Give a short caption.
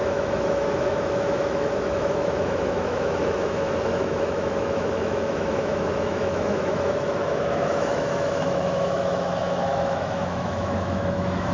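Bobcat 341G compact excavator's Kubota four-cylinder turbo diesel running steadily, with a constant high whine over the engine drone.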